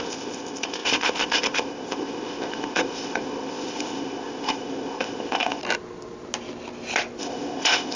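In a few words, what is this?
tool handling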